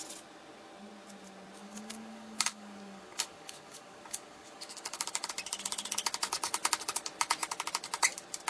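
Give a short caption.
Hand-held sanding block rubbed quickly back and forth over a small wooden toy-car part, a rapid run of scratching strokes.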